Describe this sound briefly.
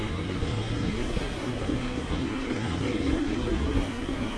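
2019 Yamaha R3's 321 cc parallel-twin engine pulling under way, over heavy wind noise on the microphone.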